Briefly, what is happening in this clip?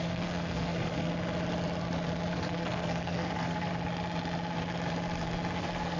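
Small dragster engines idling steadily.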